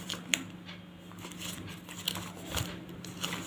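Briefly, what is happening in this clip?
Paper rustling and crinkling as the pages of a spiral-bound scrapbook are handled and pasted paper flaps lifted.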